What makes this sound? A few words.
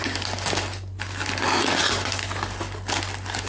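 packing paper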